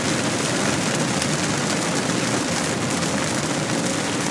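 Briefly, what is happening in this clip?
Heavy rain drumming steadily on a car's roof and windscreen, heard from inside the car, with three brief thuds spread through it.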